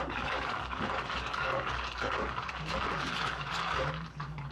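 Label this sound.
ice cubes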